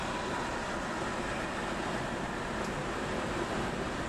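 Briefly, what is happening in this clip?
A coach's engine and tyre noise heard from inside the driver's cab at highway speed on a wet road: a loud, steady rumble and hiss.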